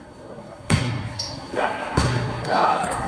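A volleyball is struck sharply about half a second in, the serve, and a second hit follows about a second later. Between and after the hits come short sneaker squeaks on the gym floor and shouting voices.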